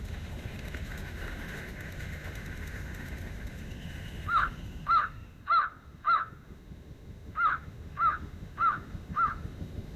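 A crow cawing: two runs of four harsh caws, each caw a little over half a second after the last, the first run starting about four and a half seconds in and the second about seven and a half seconds in, over faint outdoor background hiss.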